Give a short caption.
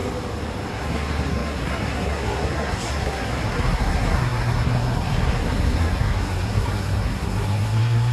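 Dump truck's diesel engine pulling away and accelerating, its pitch climbing in steps as it works up through the gears.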